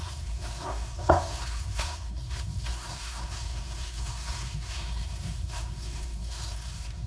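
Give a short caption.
A plastic-bag-covered hand mixing and squeezing damp golgappa dough in a cut-glass bowl as water is added, with a few sharp clicks against the glass. A steady low hum runs underneath.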